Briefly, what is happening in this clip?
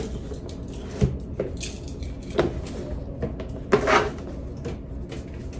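Cardboard gift box and its ribbon being handled: a few short rustles and scrapes as the ribbon is untied and pulled off and the box is turned.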